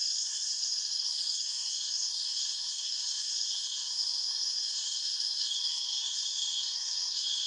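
Chorus of cicadas droning without a break, a dense high-pitched buzz whose pitch wavers slowly up and down.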